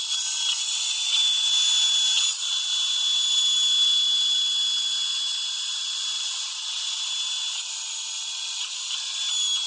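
Router on a homemade CNC machine running at a steady high-pitched whine as its bit cuts a salt-shaker template out of a clamped board. A sweeping whine rises and falls briefly near the start and again near the end.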